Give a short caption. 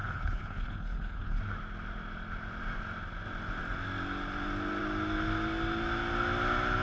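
Pit bike's single-cylinder engine accelerating hard.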